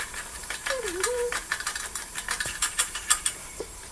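Tomato being grated by hand over a steel bowl: quick, irregular rasping scrapes, several a second.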